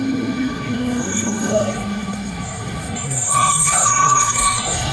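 Rear-loading garbage truck driving past, its engine note falling slowly. About three and a half seconds in, its brakes squeal with a high hiss.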